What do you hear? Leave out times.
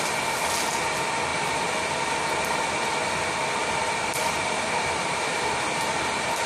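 Steady machine hum with a constant faint whine.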